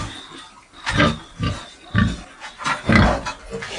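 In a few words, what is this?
cat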